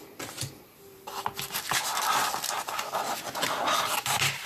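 Paper and cardboard rustling and sliding as a phone box's cardboard insert and paper booklets are handled, starting about a second in, with one sharp tap of card a little before the end.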